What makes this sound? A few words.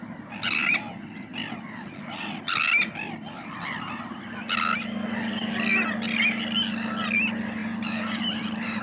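birds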